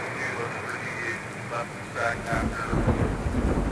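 Steady rain with a deep rolling thunder rumble that swells up from about halfway through.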